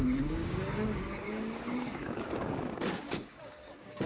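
Car engine revving and rising in pitch as it accelerates, heard from inside the cabin, then several sharp knocks and bangs about three seconds in, as the car goes out of control.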